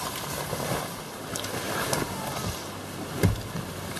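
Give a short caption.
Camera being handled close to the microphone.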